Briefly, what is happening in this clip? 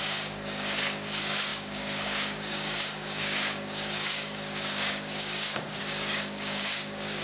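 Long one-man crosscut saw being pulled and pushed rapidly through a thick log.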